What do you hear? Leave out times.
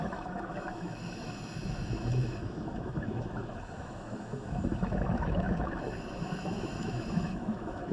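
Scuba diver breathing through a regulator, recorded underwater.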